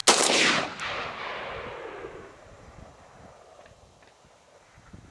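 A single shot from a Bushmaster XM15 AR-15 rifle about a quarter second in, its report followed by a long echo that dies away over about two seconds.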